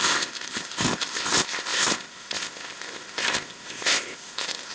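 Black plastic garbage bag crinkling and tearing as it is cut open along the seam with a dull knife. The crackling is busiest for the first two seconds, then thins to scattered crinkles.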